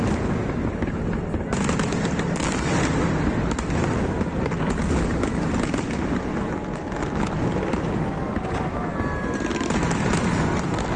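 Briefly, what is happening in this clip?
Aerial fireworks display: many shells bursting and crackling in rapid, overlapping succession, a continuous barrage with no pauses.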